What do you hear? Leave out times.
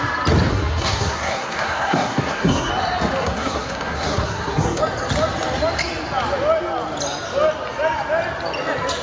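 Basketball game in a gymnasium: a basketball bouncing on the hardwood court, with indistinct voices of players and spectators throughout.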